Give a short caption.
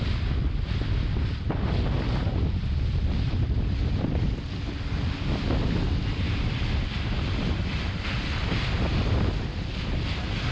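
Wind buffeting the camera microphone on a boat under way, over a steady rush of water along the hull.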